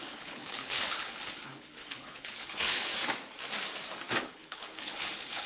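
Wrapping paper rustling and tearing as a present is unwrapped, in several short bursts, the loudest about two and a half seconds in.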